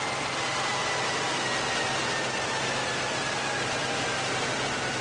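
Maserati GranSport Trofeo race car and chassis dynamometer rollers spinning down under the dyno's brake after a power run: a thin whine falling slowly in pitch over steady loud mechanical noise.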